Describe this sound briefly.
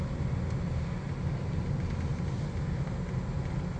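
Car engine and tyre noise heard from inside the cabin while the car drives slowly: a steady low rumble.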